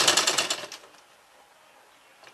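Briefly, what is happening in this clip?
Industrial sewing machine stitching a seam along chalk marks to take in a readymade school uniform. It runs in two stretches.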